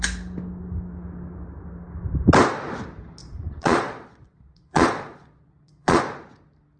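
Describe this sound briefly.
Glock 17 pistol firing Magtech steel-case 9mm Luger rounds.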